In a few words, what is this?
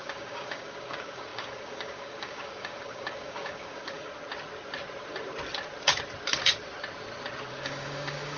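ticking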